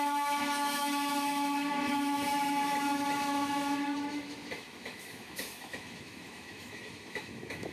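Diesel multiple unit train's horn held in one long steady blast, which stops about four seconds in. It is followed by the quieter clickety-clack of the coaches' wheels over rail joints as the train runs on.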